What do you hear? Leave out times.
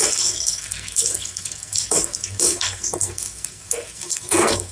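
Fritters of dosa batter sizzling and crackling in hot oil in a metal kadai, with a slotted spoon clinking and scraping against the pan as they are turned over.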